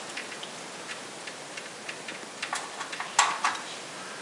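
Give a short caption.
Hands working on parts inside an open amplifier chassis: sparse light clicks and taps.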